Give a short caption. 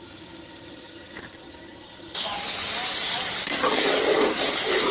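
Chicken masala sizzling in a steel pot while a metal spoon stirs it, clicking and scraping against the pot.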